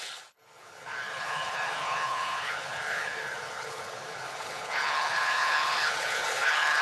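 Broadway Limited model GG1 electric locomotive and passenger cars running on plastic-roadbed track: wheels clattering over the rails with a steady whine over them. The sound cuts out for a moment about half a second in, then grows louder near the end as the train comes closer.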